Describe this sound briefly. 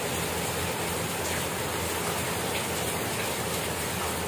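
Steady rain falling, an even hiss with no break.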